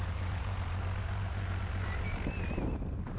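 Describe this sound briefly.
Single-engine propeller plane's piston engine idling with the propeller turning: a steady low drone.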